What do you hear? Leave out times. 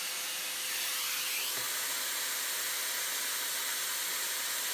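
A vacuum cleaner running steadily while it sucks dust off an old vacuum cleaner.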